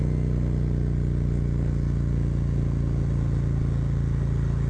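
Harley-Davidson Road Glide Special's Milwaukee-Eight V-twin running at steady throttle through a Khrome Werks full exhaust on a stage one setup (high-flow air cleaner, Screamin' Eagle tuner), a deep, even rumble heard from the saddle while cruising.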